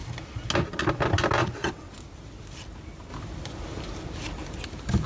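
Scissors cutting ribbon and the ribbon and card being handled: a cluster of short clicks and rustles about half a second in, then a couple of sharp snips near the end.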